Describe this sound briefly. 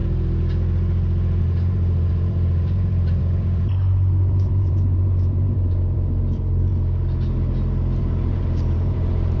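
Kubota side-by-side utility vehicle's engine running steadily at low speed, heard from inside the cab as a loud, deep drone.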